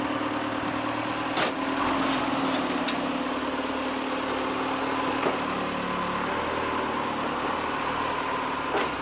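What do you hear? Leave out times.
Case 580 Super K backhoe loader's diesel engine running steadily, with a handful of sharp metal clanks from the loader spread through it.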